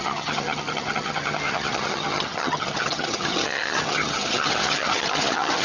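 A dog panting rapidly close to the microphone, with a few short, sharp sounds in the second half.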